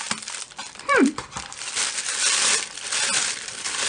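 Packaging being opened by hand: crinkling and rustling as the cardboard calendar box and its wrapping are worked open.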